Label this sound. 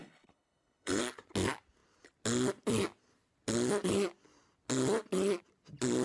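goat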